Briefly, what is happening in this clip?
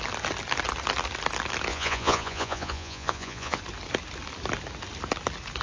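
Light rain falling, an even patter dotted with many small, sharp drop ticks.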